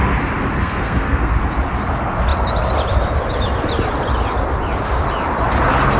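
Outdoor ambience: a steady low rumble and hiss, with faint bird chirps from about two to four and a half seconds in.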